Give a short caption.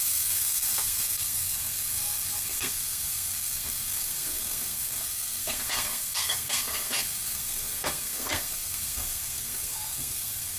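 Sliced onions and mushrooms sizzling in a hot iron wok as a wooden spatula stirs and scrapes them, the sizzle swelling and easing as they are tossed.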